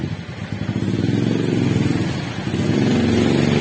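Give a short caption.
Motorcycle engine heard from the pillion seat while riding.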